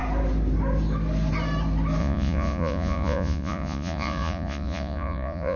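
A dog whining and yipping in short, rising cries, again and again, over a steady low hum.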